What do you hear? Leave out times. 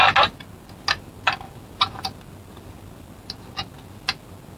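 Scattered light clicks and ticks from a handheld sewing machine's plastic parts being handled and its wheel turned by hand.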